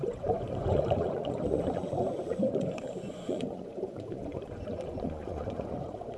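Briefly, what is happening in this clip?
Muffled underwater rushing and gurgling, heard through a waterproof camera housing. It swells and eases in slow waves, with a fine crackle in it.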